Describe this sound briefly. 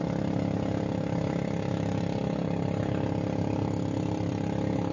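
Boat engine running steadily under way, its pitch holding even throughout.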